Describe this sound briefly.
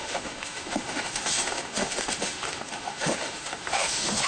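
Rapid gunfire sounds.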